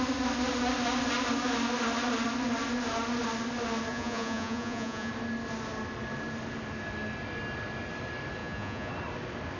trein aankomst 2021
field-recording on a railway platform in 2021 in Belgium. A train is arriving, it glides on the tracks, brakes and comes to a standstill.
railroad, rail-road, rail, platform, stopping, arriving, field-recording, railway, iron, ride, vibrations, track, train-station, rail-way, glide, train, trains, electric-train, slide, train-track, station, brakes, stop, wheels, passenger-train, riding